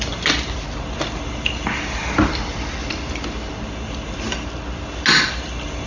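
A few small clicks and knocks as a plastic water bottle is put down and a spoon is picked up, then a sharp clink of a metal spoon against a ceramic soup bowl about four and a half seconds in, the loudest sound.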